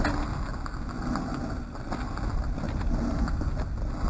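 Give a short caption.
A mountain bike descending rocky singletrack: steady wind rumble on the camera microphone, with the tyres rolling over loose stones and the bike rattling in frequent clicks and knocks.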